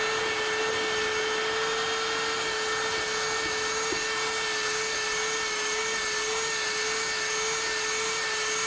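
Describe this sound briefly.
Handheld electric drill with a mixing paddle running at a steady speed, stirring mortar in a bucket.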